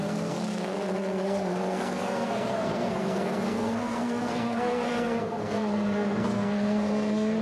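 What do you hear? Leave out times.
Engines of several standard-class autocross cars racing together on a dirt track, rising and falling in pitch as the drivers accelerate and lift through the corners.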